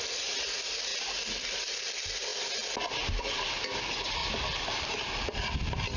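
Chopped aromatics sizzling as they fry in oil in a pot, stirred with a ladle. From about two and a half seconds in, a low rumble joins.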